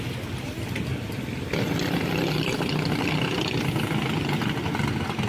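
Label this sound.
boat engine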